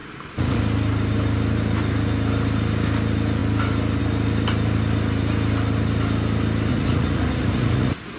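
A steady low engine hum at constant pitch, starting suddenly about half a second in and stopping suddenly near the end.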